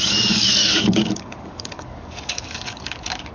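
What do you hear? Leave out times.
Milwaukee cordless impact driver driving a screw through a plastic conduit box into timber cladding.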